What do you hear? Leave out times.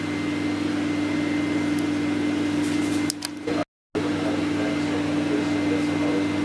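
Steady electrical machine hum with a constant pitched drone.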